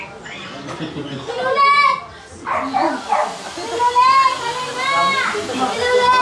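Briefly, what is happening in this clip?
Children's high-pitched voices shouting and squealing in play, in a string of short calls that rise and fall, over background chatter.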